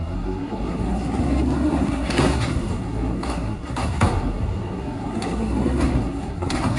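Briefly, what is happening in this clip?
A 2007 American LaFrance Condor side-loader garbage truck drives by with its engine running low and heavy. The revs rise a few times as it pulls along, and its air brakes let out short sharp hisses.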